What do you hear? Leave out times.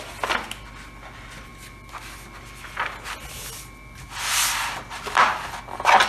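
Paper handling: a large sheet of cover paper and a stiff diamond-painting canvas being lifted, slid and smoothed on a table, with irregular rustles and swishes.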